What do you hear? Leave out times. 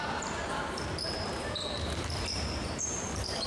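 Basketball game on a wooden gym floor: the ball being dribbled, sneakers squeaking and players calling out, echoing in a large hall.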